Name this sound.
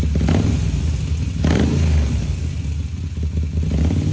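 motorcycle exhaust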